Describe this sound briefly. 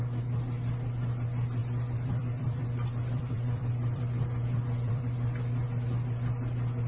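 Washing machine running with a steady low hum that does not change, with a faint tick now and then.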